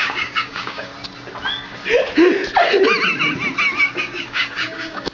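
People laughing and giggling, in bursts of short rising and falling high-pitched laughs.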